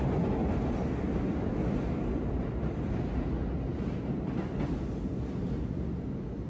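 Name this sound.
subway train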